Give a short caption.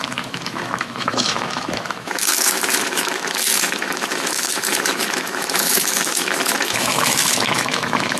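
Spicy crab-and-scallop stew boiling in a frying pan.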